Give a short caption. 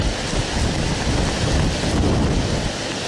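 Hurricane wind and heavy rain: a steady hiss of rain with gusts of wind rumbling and buffeting in irregular surges.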